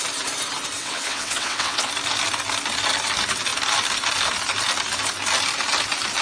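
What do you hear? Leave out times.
Belt-type mineral colour sorter running: a steady low hum under a dense, continuous patter of small mineral pieces clicking and rattling as they feed through and drop.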